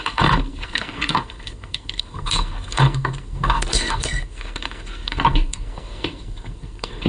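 Irregular clicks, taps and rustles of the opened speaker's circuit board and foam padding being handled and shifted, with multimeter test probes knocking against the board.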